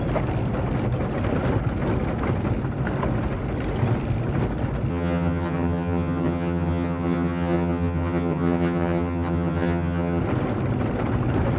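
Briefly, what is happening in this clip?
A car driving along a rough gravel track, heard from inside the cabin: the engine runs with a steady low hum under a constant crackle of the tyres on loose stones.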